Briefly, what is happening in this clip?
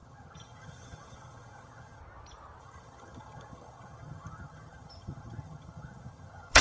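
A flock of geese honking continuously, with wind rumbling on the microphone.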